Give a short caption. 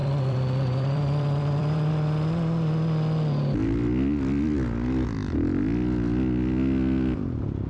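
Honda CRF450R dirt bike's single-cylinder four-stroke engine running and revving up and down while riding in sand.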